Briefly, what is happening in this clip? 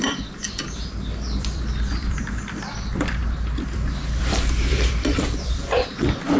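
Light clicks and knocks of small metal carburetor parts and hand tools being handled and set down on a workbench, at uneven intervals, over a low steady hum.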